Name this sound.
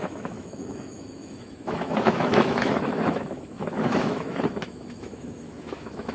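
tarpaulin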